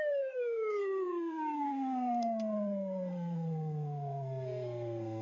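Frequency sweep from a cassette test tape played back through a Sharp GF-575 boombox's deck and speaker. A single tone with overtones glides steadily downward from a mid-pitched whistle to a low hum, slowing as it falls and levelling off near the end.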